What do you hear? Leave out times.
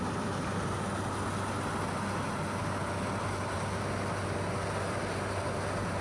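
Engine-driven inflator fan running steadily with a low hum and a loud rush of air as it blows into a hot air balloon envelope during inflation.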